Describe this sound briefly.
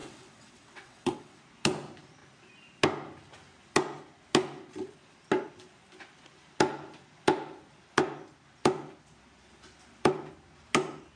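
Heavy knife chopping wild pork into chunks on a thick wooden chopping block.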